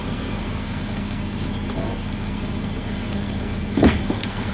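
Truck engine and drivetrain running steadily with the wheels spinning free, then about four seconds in a single loud clunk as the NP241-C transfer case shift lever is pulled and the case shifts into four-wheel drive.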